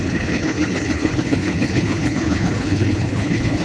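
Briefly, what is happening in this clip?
Container cars of a double-stack CSX intermodal freight train rolling past at speed: a steady, dense rumble of steel wheels on rail. A thin, steady high tone runs along with it.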